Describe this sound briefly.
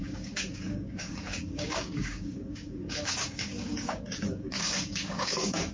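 Household items being handled and put away.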